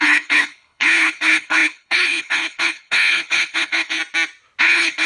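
Duck Commander Inferno double-reed duck call blown in loud strings of raspy, higher-pitched quacks that ring just a little. There are five strings of three or four quacks, each opening on a longer note.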